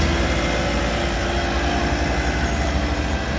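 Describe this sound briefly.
Diesel engines of a wheel loader and a rear-loader garbage truck running steadily, with a backup alarm beeping in three runs.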